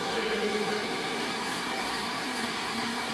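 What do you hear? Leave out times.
Steady background hum and hiss of room noise, with several steady tones, like a fan or air conditioner running.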